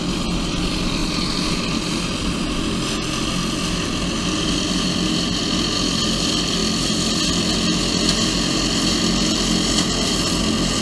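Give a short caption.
Tractor-mounted flail hedge cutter working a hedge, the tractor engine and spinning flail head running steadily and growing louder as the machine draws closer.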